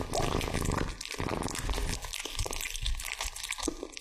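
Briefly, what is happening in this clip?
Kitten chewing and tearing at a raw tomahawk steak: a dense run of wet crunching and smacking clicks.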